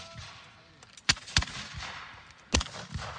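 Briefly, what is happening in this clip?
Black-powder flintlock muskets firing blanks in scattered single shots: about five sharp reports, each trailing off in a short echoing rumble.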